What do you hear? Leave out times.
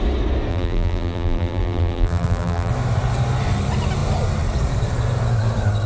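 Go-kart driving at speed: a loud, steady motor drone with tyre and wind noise.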